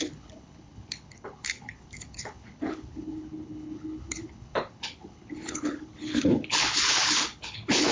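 Small clicks, scrapes and rustles of a compressor pressure switch being pried apart by hand, its plastic housing working loose from the metal base. The handling gets louder in the second half, with several rustling bursts.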